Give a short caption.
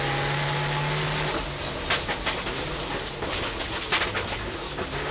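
Mitsubishi Lancer Evolution IX rally car's turbocharged 2.0-litre four-cylinder engine, heard from inside the cabin, revving hard and climbing and dropping in pitch again and again through the gears at stage speed. Scattered knocks and clatter come from the gravel road under the car.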